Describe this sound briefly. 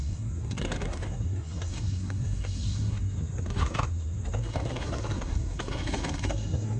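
Steady low wind rumble on the microphone, with scattered clicks and knocks from handling the truck bed and its hardware.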